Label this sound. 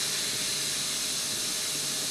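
dental suction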